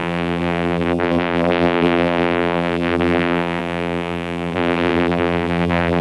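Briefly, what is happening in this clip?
Seawater sloshing and splashing at the surface as a leopard seal thrashes in the shallows.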